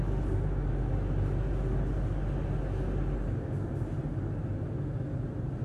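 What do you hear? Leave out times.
Singapore MRT Circle Line train heard from inside the carriage, running with a steady low rumble and hum.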